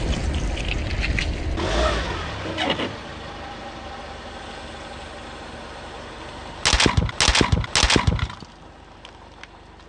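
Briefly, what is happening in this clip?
Car engine idling with a low steady rumble while a tyre rolls slowly over plastic bags of water beads, squashing and bursting them.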